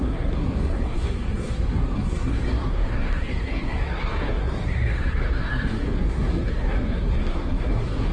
Taipei main Station, Taipei City - In the MRT station